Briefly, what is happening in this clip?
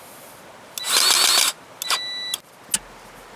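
Powered grease gun pumping grease into a dry, stiff door hinge, heard as two bursts of rapid clicking.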